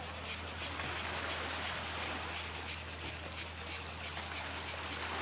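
Cicadas singing in a high, rasping chirp that pulses evenly about three times a second.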